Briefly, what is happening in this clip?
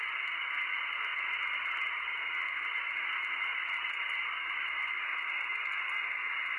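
Radio receiver hiss between stations while scanning frequencies.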